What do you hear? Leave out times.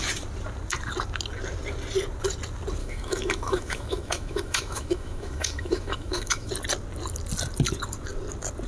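Close-up chewing of crisp raw vegetables.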